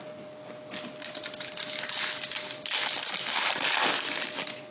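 Foil wrapper of a Topps Finest baseball-card pack crinkling as it is handled and the cards are slid out. A run of crackly crinkles starts about a second in, is loudest in the middle, and dies away near the end.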